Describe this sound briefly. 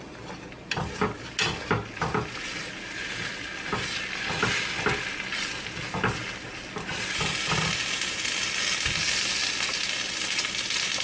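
Scrambled eggs and cherry tomatoes sizzling in oil in a square egg pan, with wooden chopsticks tapping and scraping the pan as they stir.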